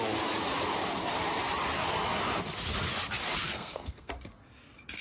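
Cardboard scraping and rustling as an inner guitar box is slid out of its outer shipping carton: a steady rough scrape for about three seconds, then softer rustles and a few light knocks of handling.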